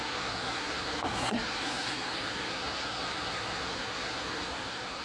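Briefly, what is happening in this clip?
A steady rushing noise throughout, with a few sharp metallic clicks and clinks of stainless camp-stove gear being handled.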